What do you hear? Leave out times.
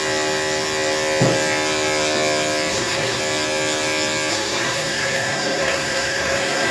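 Andis 5-speed electric dog clippers with a 10 blade running steadily, shaving off matted coat close to the skin.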